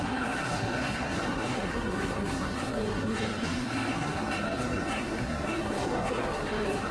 Portal Guerrero, Centro, Centro, Gto., Mexico - En las mesas de la parte de afuera de la nevería Santa Clara zona peatonal.
At the tables outside the Santa Clara ice cream parlor pedestrian zone.
I made this recording on july 25th, 2022, at 13:43 p.m.
I used a Tascam DR-05X with its built-in microphones and a Tascam WS-11 windshield.
Original Recording:
Type: Stereo
Esta grabación la hice el 25 de julio 2022 a las 13:43 horas.
Guanajuato, México, 25 July 2022, ~14:00